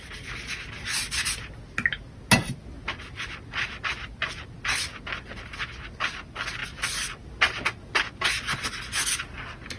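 Small paintbrush stroking a wet watercolor wash across watercolor paper: a faint, irregular run of short brushing scratches.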